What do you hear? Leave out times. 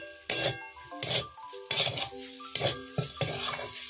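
A steel spatula scraping and knocking against an aluminium karai in repeated strokes as mashed fish, onion and spices are stir-fried in mustard oil, with a light sizzle underneath. This is the fish filling for kofta being fried.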